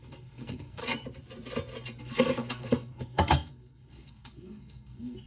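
Clicks and metallic clinks from hands handling a washing machine's direct-drive motor rotor and its wiring, with the loudest knocks around the middle, over a steady low hum.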